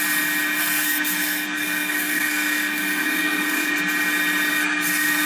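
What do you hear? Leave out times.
Wood lathe running at a steady speed with a constant motor whine, while sandpaper held by hand against the spinning jackfruit-wood vase rubs with a continuous hiss.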